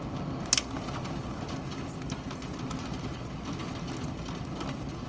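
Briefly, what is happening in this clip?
Steady rush of heavy rain and wind in a hailstorm, with sharp knocks of hailstones hitting.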